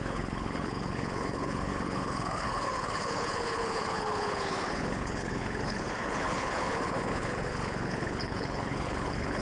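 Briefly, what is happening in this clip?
Go-kart engine running close by.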